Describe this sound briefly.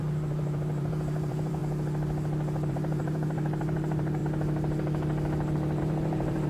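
Fk 12 Comet light biplane's engine and propeller droning steadily in flight, a constant pitch that grows gradually louder as the aircraft approaches.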